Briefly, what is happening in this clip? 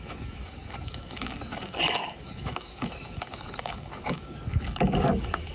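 Knife blade scraping and clicking against a large clam's shell as it is pried at to open it: scattered small clicks and scrapes.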